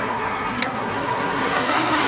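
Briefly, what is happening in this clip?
Carbureted 383 stroker small-block Chevy V8 with headers and a stainless exhaust, just fired up and running at a lumpy, uneven idle.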